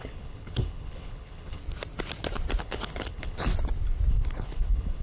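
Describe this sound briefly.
A deck of tarot cards being shuffled by hand: irregular soft flicks, snaps and taps of the cards, with one card dealt onto the cloth-covered table.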